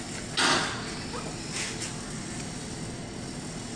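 A knife spreading cream cheese in a pie shell: one sharp clink of the knife against the pie dish about half a second in, then faint scraping.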